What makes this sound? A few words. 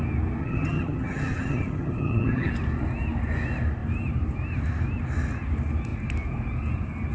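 bird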